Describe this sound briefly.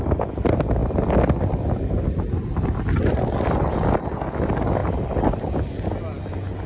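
Motorcycle engine running while riding along a road, mixed with a steady rush of wind on the microphone.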